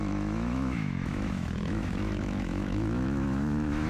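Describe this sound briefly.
Dirt bike engine ridden hard, its pitch climbing under throttle and dropping at each shift or roll-off, again and again.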